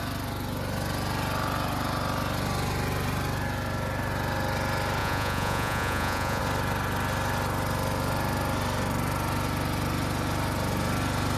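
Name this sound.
lawn tractor engine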